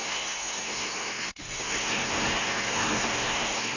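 Wet ginger paste sizzling hard in hot mustard oil in a kadai, a loud, steady hiss. It cuts out for an instant about one and a half seconds in, then carries on.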